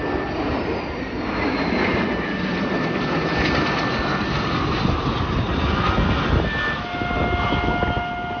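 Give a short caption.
A formation of jet aircraft flying over.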